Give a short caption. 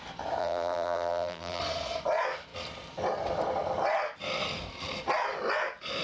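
Pit bull alarm-barking and growling at a person outside the window, a territorial warning.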